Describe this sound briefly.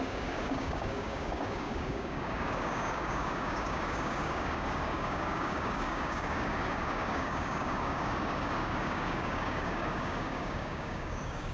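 A CRH1 electric multiple unit rolling past with a steady rush of wheel and air noise.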